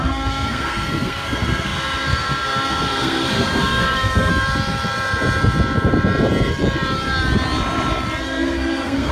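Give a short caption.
Synergy N7 nitro radio-controlled helicopter flying overhead: the whine of its engine and rotors keeps rising and falling in pitch with the manoeuvres.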